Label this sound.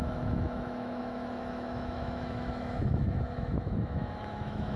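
machinery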